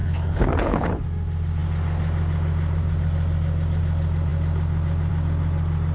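Toyota 80 Series Land Cruiser engine idling with a steady low hum, with a short rushing noise about half a second in and a light click near the end.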